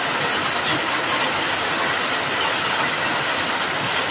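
Heavy rain falling steadily on dense tropical foliage and leaf-strewn ground: an even, unbroken hiss.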